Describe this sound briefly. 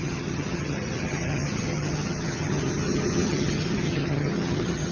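Engines of motorcycles and a small pickup truck on a nearby road: a low, steady engine hum.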